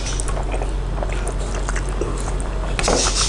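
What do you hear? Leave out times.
Close-miked chewing and mouth sounds of a person eating rice and mutton curry, with the soft squish and clicks of fingers mixing rice and gravy on a steel plate. A steady low hum runs underneath.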